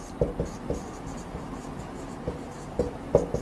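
Marker pen writing on a whiteboard: a few faint, short, scattered strokes.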